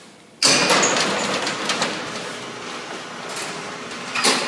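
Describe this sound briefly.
Electric roller shutter door running: a couple of knocks.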